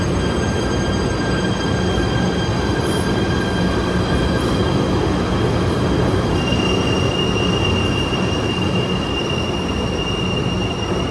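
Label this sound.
subway train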